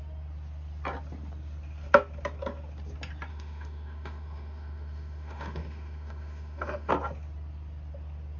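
A fabric baby carrier being handled: rustling cloth, and its plastic buckles and straps clacking against a wooden bench in several sharp knocks, loudest about two seconds in and again about seven seconds in. A steady low hum runs underneath.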